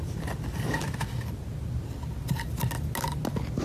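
Silicone dimple fidget toy being pressed: a quiet start, then a handful of faint, short clicks in the second half.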